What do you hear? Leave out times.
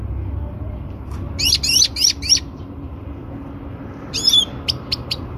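European goldfinch calling in short groups of quick, high twittering chirps with brief pauses between, over a faint low hum. It is offered as a female goldfinch's call, played to bring a male into breeding condition.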